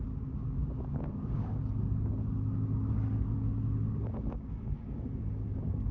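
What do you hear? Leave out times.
BMW 335i's turbocharged inline-six engine running as the car drives, a steady low drone over road rumble that swells and eases off several times. The engine is boosting properly again, which the owner puts down to a boost pipe now fully seated.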